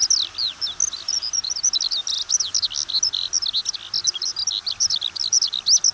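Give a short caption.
Eurasian skylark singing: a long, unbroken stream of rapid, high chirps and trills.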